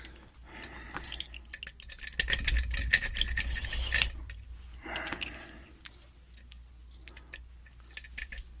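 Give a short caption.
Lock picking on a brass Yale pin-tumbler cylinder: irregular small metallic clicks and scratches of the pick working the pins, with occasional rubbing and handling noise.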